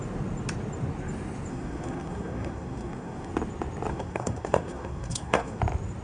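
Light clicks and taps of hand tools and small carburetor parts being handled: one click about half a second in, then a run of irregular taps later on, the loudest about five seconds in.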